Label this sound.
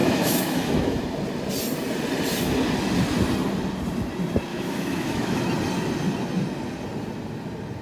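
train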